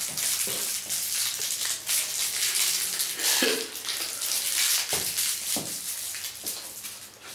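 Rustling handling noise close to the microphone, with a few soft knocks, as a fabric sleeve brushes against it.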